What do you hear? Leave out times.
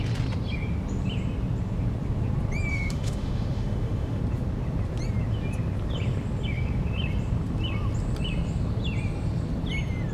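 Small birds chirping.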